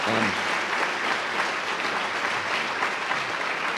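Large audience applauding steadily, a dense clatter of many hands clapping.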